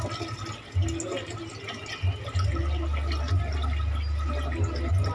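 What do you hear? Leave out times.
Water running from a small hose into a glass aquarium tank, splashing and dripping onto the water and stones in it. A low hum comes and goes underneath.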